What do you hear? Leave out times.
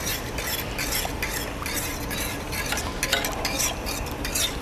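Long metal spoon stirring a cream sauce in a stainless steel stockpot, with repeated faint scrapes and clinks against the pot's sides and bottom.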